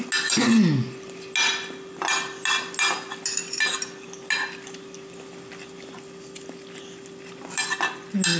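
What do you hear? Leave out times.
Spoon and fork clinking and scraping against ceramic bowls while people eat.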